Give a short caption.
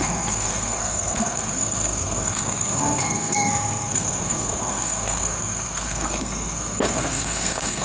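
Steady high-pitched insect drone.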